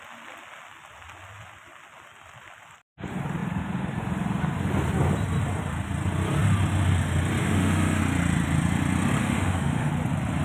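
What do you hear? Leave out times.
Steady rain and water noise over a flooded street.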